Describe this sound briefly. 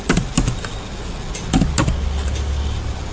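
Computer keyboard keys clicking as text is typed: about ten separate key presses at an uneven pace.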